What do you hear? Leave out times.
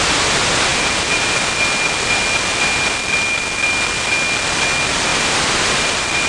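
NOAA 19 weather satellite's APT downlink on 137.1 MHz, demodulated by a software-defined radio: loud steady static hiss with the thin, high APT subcarrier whistle running faintly through it and breaking up now and then. The signal is weak, from a low pass of about 15 to 17 degrees elevation, so the white noise nearly swamps it.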